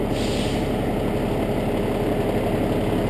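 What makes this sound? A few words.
fire truck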